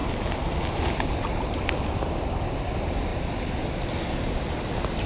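Small rocky creek running steadily over stones in shallow water.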